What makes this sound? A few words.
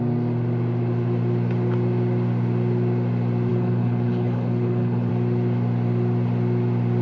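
machine hum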